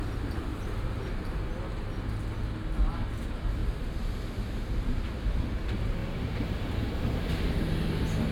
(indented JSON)
{
  "title": "Corniglia, train station - electric bells",
  "date": "2014-09-03 19:28:00",
  "description": "(binaural). two little electric bells attached to the front of the train station, ringing for no particular reason. at first I thought they ring when a train arrives at the station but then I noticed them ringing for long minutes even if no train was coming.",
  "latitude": "44.12",
  "longitude": "9.72",
  "altitude": "9",
  "timezone": "Europe/Rome"
}